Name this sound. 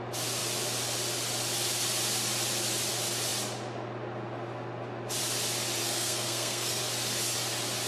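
spray gun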